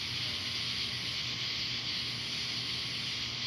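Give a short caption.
Steady, even night-time hiss.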